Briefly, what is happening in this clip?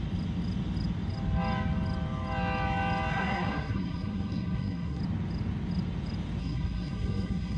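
Distant diesel locomotive air horn sounding for crossings.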